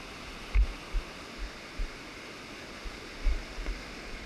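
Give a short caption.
Steady rush of falling water from a waterfall, under irregular low thumps from footsteps and bumps to a body-worn action camera.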